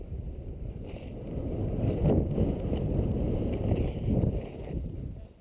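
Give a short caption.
Skis scraping and carving on snow, mixed with wind buffeting the camera's microphone, in rough surges with the turns of a fast downhill run.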